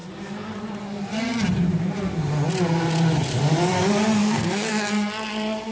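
Rally car engine revving, its pitch rising and dipping again and again as it works through the gears, growing louder about a second in.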